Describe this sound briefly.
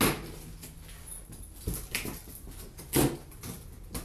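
Irregular sharp snaps and clicks, about six loud ones among many small ones, as plastic packing straps around a cardboard box are cut and pulled off.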